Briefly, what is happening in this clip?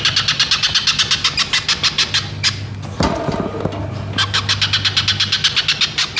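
Little spiderhunter singing.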